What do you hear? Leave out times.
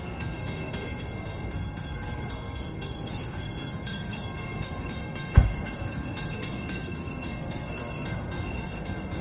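Distant Long Island Rail Road train approaching: a steady low rumble with faint steady tones above it, slowly growing louder.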